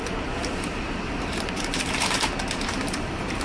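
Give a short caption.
Inside a passenger train rolling slowly along a station platform.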